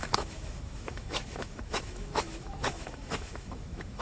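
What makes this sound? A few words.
flint and steel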